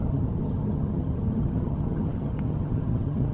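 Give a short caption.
Car driving along a road, heard from inside: a steady low rumble of engine and tyre noise.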